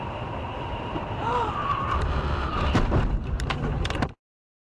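Steady road noise inside a moving car, then a loud crash about three seconds in as the car collides, followed by about a second of knocking and rattling before the sound cuts off suddenly.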